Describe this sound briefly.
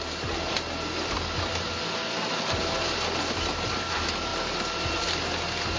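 Hydraulic excavator's jaws tearing and crushing an airliner's aluminium fuselage: a dense, continuous crunching of metal and debris with many sharp cracks, over the low steady rumble of the excavator's engine.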